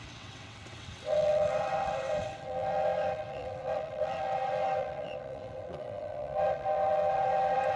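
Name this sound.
steam whistle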